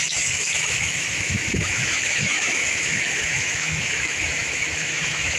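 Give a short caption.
Shallow mountain torrent flowing over a gravel bed where it runs into the lake, a steady rush and trickle of water.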